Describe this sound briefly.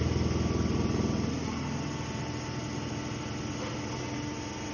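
Stationary hydraulic straw baler and its feed conveyor running.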